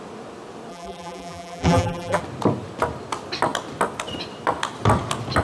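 Table tennis rally: the ball clicking sharply off the rackets and the table, several hits a second at an uneven pace, starting about two seconds in after a near-silent pause.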